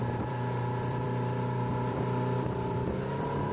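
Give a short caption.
Motorboat engine running under way while towing a tube.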